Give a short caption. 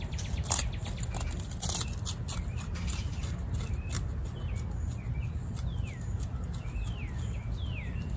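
Opossum chewing crunchy food.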